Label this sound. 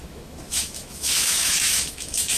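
bubble wrap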